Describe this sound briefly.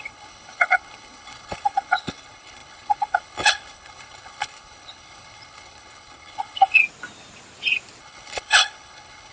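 Common gallinule (American moorhen) calling: short clucking notes, often in quick pairs and threes, scattered through.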